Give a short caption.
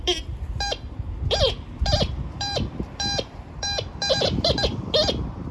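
TX-850 metal detector beeping in a string of short pitched tones as its coil is swept over the soil pile and into the hole.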